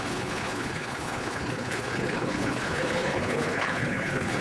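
SUV engine running as the vehicle drives across a dirt yard, with a short knock about three and a half seconds in.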